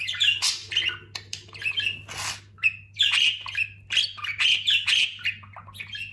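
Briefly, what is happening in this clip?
A male budgerigar chattering and warbling: a rapid, continuous run of chirps, clicks and squawky notes.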